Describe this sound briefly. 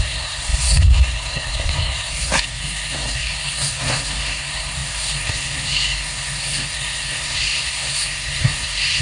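Insects calling.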